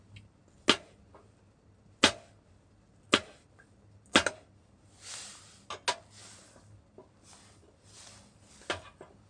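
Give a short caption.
Food preparation: a series of sharp knocks and clicks from kitchen utensils.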